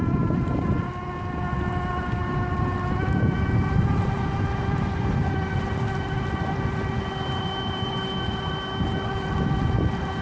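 Golden Motor 48 V 5 kW brushless electric outboard running under way with a steady high whine made of several pitched tones, over the rush of water and wind buffeting the microphone.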